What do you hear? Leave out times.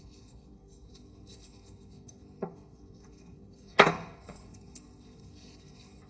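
Small steel parts of a disassembled Tanfoglio Stock 2 pistol being handled by gloved hands: faint rustling with a few scattered metal clicks.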